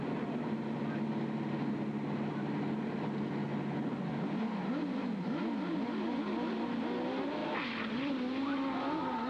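Drag-racing motorcycle engines running at the start line, held steady at first, then revved up and down rapidly for a few seconds while staging. Near the end they are opened up hard as the bikes launch off the line.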